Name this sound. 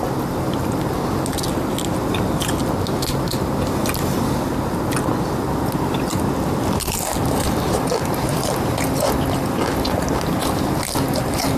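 shrimp peeling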